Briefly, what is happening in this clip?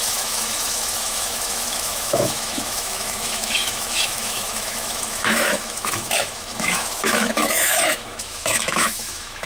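Tomatoes and green chillies sizzling in oil in a clay pot, with a metal spoon clicking and scraping against the pot as they are stirred.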